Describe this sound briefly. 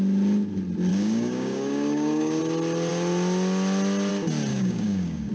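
Car engine running with its catalytic converter removed.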